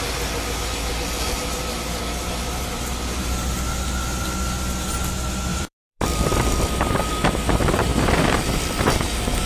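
Auto-rickshaw ride heard from inside the open cabin: a steady low rumble of the small engine and road noise, with faint whining tones. It briefly drops out about five and a half seconds in, and after that frequent sharp rattles sound over the rumble.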